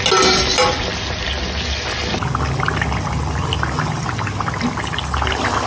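Chicken pieces deep-frying in hot oil in a kadai: a steady bubbling sizzle full of fine crackles. There is a sharp click just under a second in.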